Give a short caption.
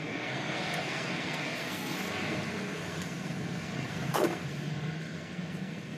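A vehicle going past.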